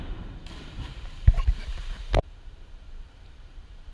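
A single sharp thud about one and a half seconds in, amid echoing indoor pool-hall noise, all cut off abruptly about a second later.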